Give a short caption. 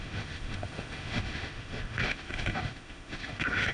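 Outdoor street ambience: a steady low rumble with irregular sharp knocks and scuffs, several coming in close pairs.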